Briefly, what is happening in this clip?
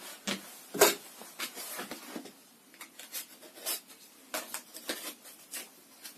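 Cardboard chainsaw box and its packaging being rummaged by hand: an irregular run of rustles, clicks and knocks as parts are lifted out.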